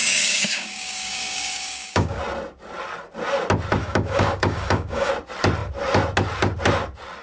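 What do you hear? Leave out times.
Plasma cutter cutting through a steel scuba tank.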